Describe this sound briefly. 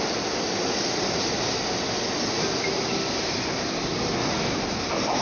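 New York City subway train running through the station: a loud, steady rush of steel wheels on rail, with a high squeal from the wheels.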